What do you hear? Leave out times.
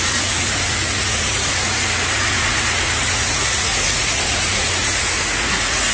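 Carpet-cleaning machine running steadily: a low hum under an even hiss.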